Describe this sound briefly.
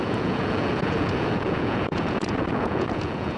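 Steady wind rushing over a helmet camera's microphone during a downhill ski run, mixed with the hiss of skis sliding on packed snow.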